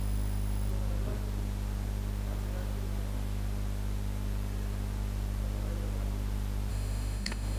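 Steady low electrical hum with a faint hiss, and one sharp mouse click about seven seconds in.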